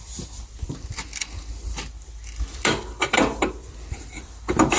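Screw-type cylinder liner puller being turned on a tractor engine block: scattered clicks and creaks as the liner is drawn out of the block, with louder clusters of knocks about three and five seconds in.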